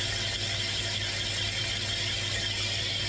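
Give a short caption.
Cylinder honing machine running with honing oil flooding the bore, in the final stage of honing the bore to size.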